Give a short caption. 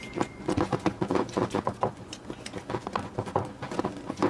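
Hands patting and pressing soft yeast dough flat into a round aluminium baking tray: quick soft pats in bunches.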